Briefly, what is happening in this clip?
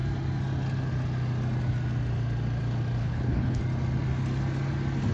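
Four-wheeler (ATV) engine running while being ridden over rough ground.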